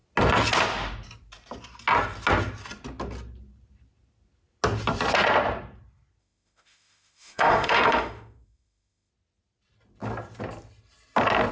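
2x4 lumber boards being dropped and knocked together onto a stack: about six bursts of hollow wooden knocks, each of one to three hits, with short gaps of quiet between.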